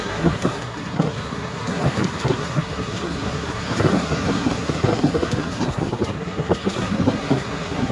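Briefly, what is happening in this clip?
Road traffic and vehicle noise on a night street in heavy rain, a dense steady rush broken by many irregular clicks and knocks.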